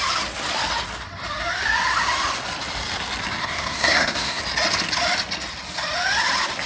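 Nikko Firehawk radio-controlled toy car running over brick pavers, its small battery-powered electric motor and gears whining and rattling. The whine rises in pitch each time it speeds up, several times.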